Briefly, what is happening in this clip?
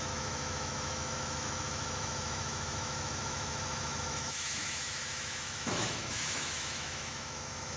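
Two-cavity plastic jar blow-moulding machine running with a steady motor hum.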